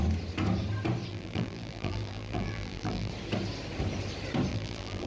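Footsteps climbing metal stairs with checker-plate treads: a steady tread of about two steps a second, each step a sharp knock with a low thud.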